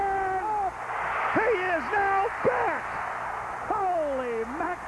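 A man's excited wordless shouts on a broadcast: a long held yell, then short swooping cries and a long falling one, over steady arena crowd noise.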